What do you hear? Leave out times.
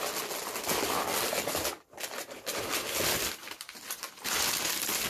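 Crumpled brown kraft packing paper being pulled out of a cardboard shipping box, crinkling in bursts with two short pauses.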